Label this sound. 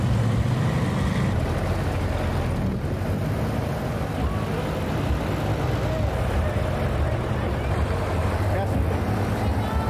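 car engine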